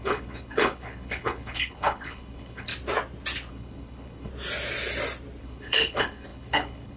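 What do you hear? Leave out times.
Eating at the table: a metal spoon and chopsticks clicking and scraping on a ceramic plate, with close chewing sounds.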